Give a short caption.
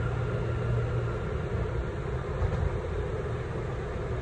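New York City subway car in motion, heard from inside the car: a steady rumble of wheels and running gear on the track, with a faint wavering whine above it.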